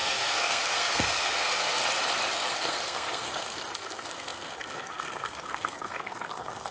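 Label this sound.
pouring water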